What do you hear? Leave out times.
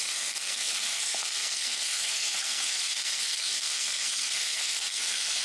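Mutton pieces sizzling in hot oil in a steel kadai, stirred and scraped with a steel spoon that clinks against the pan.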